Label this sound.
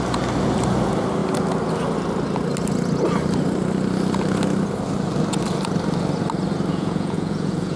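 truck engine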